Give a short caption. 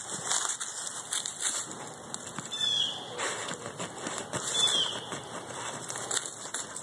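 A dog digging in loose dirt with its front paws, scratching and scattering soil in quick, irregular bursts.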